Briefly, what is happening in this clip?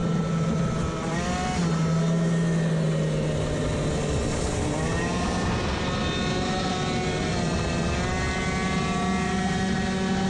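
Racing two-stroke moped engine with a variator at high revs: its note holds a high, fairly steady pitch, dips when the throttle is eased for corners and climbs back several times, over wind rush.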